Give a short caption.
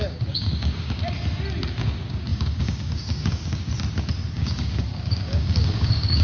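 Basketballs bouncing on a wooden sports-hall floor, several at once in an irregular patter, with players' voices in the background.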